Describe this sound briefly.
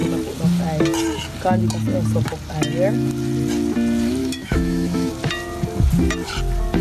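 A metal spoon stirs and scrapes corned beef and cabbage in a hot pot, clicking against the pot again and again while the food sizzles.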